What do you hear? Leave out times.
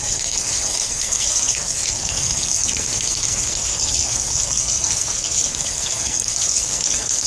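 Steady monsoon rain falling through trees, a dense hiss flecked with many small drop patters.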